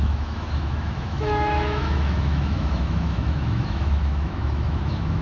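An approaching Long Island Rail Road train sounds one short horn blast about a second in. A steady low rumble runs underneath.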